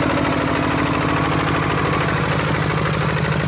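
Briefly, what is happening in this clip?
Kubota walk-behind two-wheel tractor's single-cylinder diesel engine running steadily under load while it pulls a plough through soil.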